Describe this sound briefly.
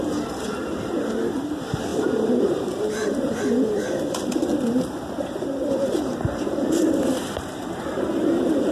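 Domestic pigeons cooing, many low throaty calls overlapping without pause.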